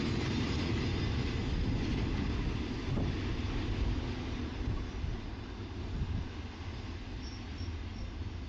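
A freight train's wagons rolling along the rails, a steady rumble and hiss that slowly fades as the train moves away, with a single sharp click about two and a half seconds in.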